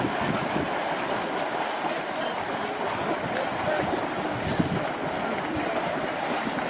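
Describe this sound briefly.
Steady splashing of many swimmers doing front crawl in open water, an even wash of churning water with no single strokes standing out.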